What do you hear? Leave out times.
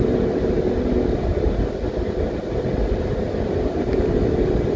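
A car driving slowly along a town street, heard from inside the car: a steady low rumble of engine and tyres with a faint steady hum.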